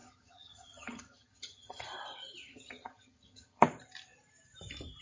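Footsteps knocking on a wooden plank boardwalk, about one step a second, with one sharp, loud knock about three and a half seconds in. Birds give short falling calls over a steady high-pitched tone.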